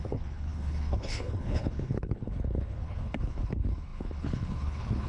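A running machine's steady low hum, with scattered clicks and knocks as the camera is handled and swivelled round.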